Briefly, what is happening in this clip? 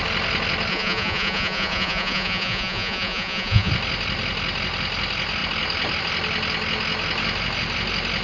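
A Ford 6.0L Power Stroke V8 diesel engine in a 2004 F550 Super Duty idling steadily.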